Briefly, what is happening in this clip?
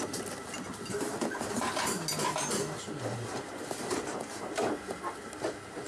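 Handling sounds of a leather tote bag as items are slipped into its inner pocket: an irregular run of clicks, knocks and rustles.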